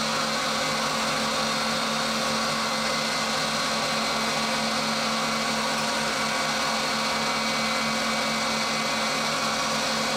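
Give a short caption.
Milling machine spindle running steadily at high speed as a small end mill is fed gently into a bronze valve part, cutting grooves. It is an even motor hum with a steady whine and no breaks.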